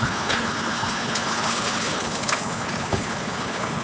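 Fire apparatus engine running at the scene: a steady rumble with a low hum, and a few sharp clicks and knocks scattered through it.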